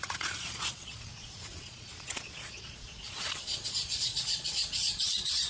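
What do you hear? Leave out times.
Birds chirping outdoors: a few short chirps early.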